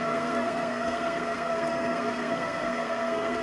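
Zuccie electric stand mixer motor running at one steady speed, a constant whine with several pitched tones.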